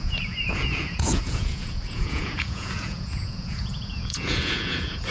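Outdoor ambience with birds chirping, a steady high insect drone and footsteps on grass, broken by two sharp clicks about a second and a half and four seconds in; the helicopter's motor is not running.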